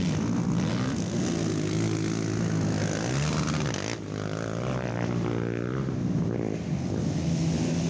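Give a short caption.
Race quad engines revving hard on a motocross track, their pitch climbing and dropping again and again as the throttle is opened and shut.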